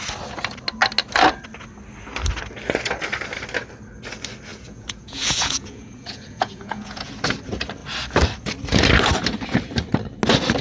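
Ricoh SP 200 monochrome laser printer printing a self-test page: irregular mechanical clicks and rattles as the sheet feeds through, with a louder rustling burst about eight and a half seconds in.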